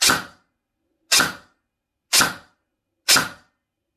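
G&G MXC9 airsoft electric gun (AEG) firing single shots through a chronograph: five sharp reports about a second apart, each quickly dying away.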